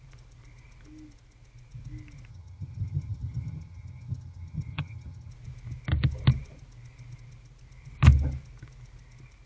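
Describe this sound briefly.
Barn owl tearing at and eating a rodent on the wooden floor of its nest box: irregular knocks, taps and scrapes as it pulls at the prey and shifts about.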